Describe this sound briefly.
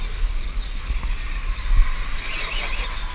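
Electric 1/10-scale 4WD RC buggies racing on a dirt track, their motors whining with pitch that rises and falls with throttle, over a low rumble.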